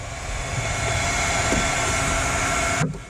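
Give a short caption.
Electric heat gun running with a steady fan whine, shrinking heat-shrink tubing over a wire.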